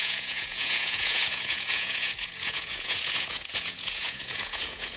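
Plastic blind-box toy packaging crinkling continuously as it is handled and opened, stopping just before the end.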